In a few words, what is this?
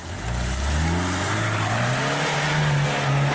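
vehicle engine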